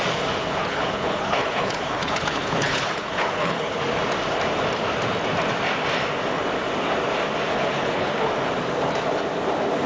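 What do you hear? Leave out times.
R42 subway train pulling away and picking up speed.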